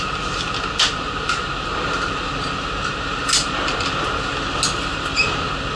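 Steady hum inside a city bus, broken by about five sharp clicks and rattles, the loudest a little over half a second in.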